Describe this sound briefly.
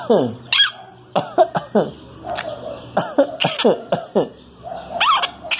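Pet parakeet imitating a human cough.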